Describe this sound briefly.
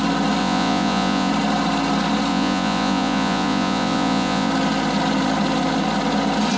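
Diesel engine of a 2023 Bobcat CT1025 compact tractor running at a steady speed as the tractor drives.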